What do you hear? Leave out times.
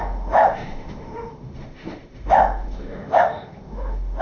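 Boston Terrier barking again and again in quick clusters of two or three sharp barks with short pauses between: alarm barking at an unfamiliar figure, a ball-jointed doll.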